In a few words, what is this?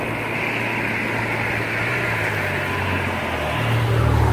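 river and traffic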